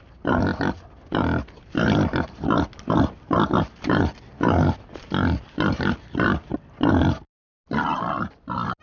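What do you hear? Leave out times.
Monkeys chirping and squeaking in short pitched calls.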